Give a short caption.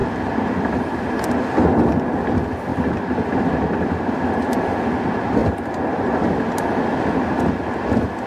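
Steady tyre and road noise heard inside a Tesla's cabin while it cruises on a rain-wet road, with a few faint, irregular ticks. No engine is heard, since the car is electric.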